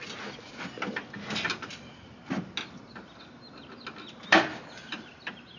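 Knocks and scraping as a heavy Harley-Davidson Road Glide's rear end is lifted and shifted sideways across a pickup truck's bed liner, with one loud knock near the end.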